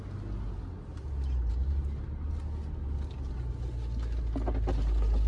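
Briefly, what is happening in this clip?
Jeep Gladiator pickup driving, with steady engine and road noise.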